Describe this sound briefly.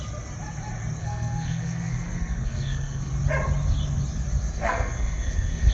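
Early-morning town ambience: small birds chirping on and off.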